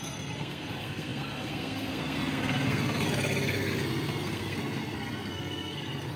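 Engine noise that swells to a peak about two and a half to three and a half seconds in, with a falling pitch as it peaks, then slowly fades.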